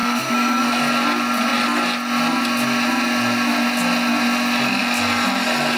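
Wood lathe motor running with a steady hum while a turning chisel cuts a spinning branch-wood mallet blank between centres, giving a continuous hissing cutting noise.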